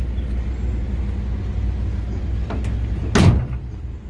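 Steady low hum of the pickup truck's idling engine, with one loud, sharp clack about three and a half seconds in, like a door or latch shutting, and a faint click just before it.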